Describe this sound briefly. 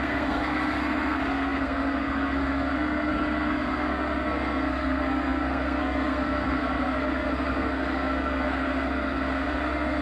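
A diesel engine idling steadily, with a constant hum that shifts slightly in pitch now and then.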